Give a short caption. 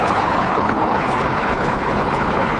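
Steady road and wind noise of a moving car, an even rush with no clear engine note.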